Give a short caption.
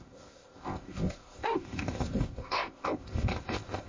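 Common raven scuffling and flapping in the snow.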